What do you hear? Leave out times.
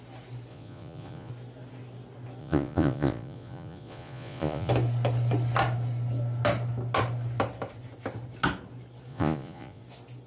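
Washing up at a sink: an aluminium pressure-cooker lid being scrubbed and handled, with repeated metal clanks and knocks of the lid and utensils.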